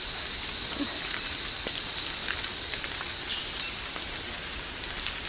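Rainforest insects calling in a steady, high-pitched continuous drone, with scattered small ticks and crackles.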